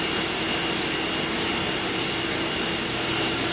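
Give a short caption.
Star SA-16R Swiss-type sliding-headstock CNC lathe running, a steady machine whine over a high hiss.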